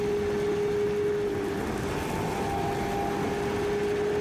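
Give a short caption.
KTM Duke 250 single-cylinder motorcycle engine running at a steady cruise. Its note holds level and shifts slightly a few times, with rushing wind noise throughout.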